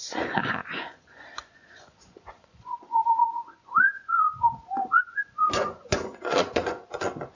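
A person whistling a short tune, a few notes that slide up and down, followed near the end by a run of quick clattering knocks.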